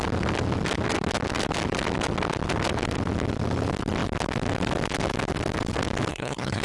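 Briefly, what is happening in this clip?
Cruiser motorcycle engine running at road speed, with wind buffeting on the microphone.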